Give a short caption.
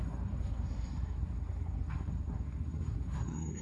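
2010 GMC Yukon Denali's 6.2-litre V8 running through a single 3-inch exhaust with a Flowmaster Super 10 race muffler, stock muffler and resonator removed.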